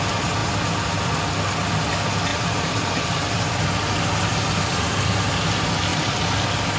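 Steady low hum with a hiss over it, from a pan of vegetables and beef stir-frying on a gas hob.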